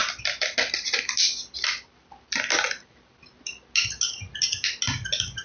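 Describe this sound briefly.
Instant coffee powder poured from a sachet into a mug.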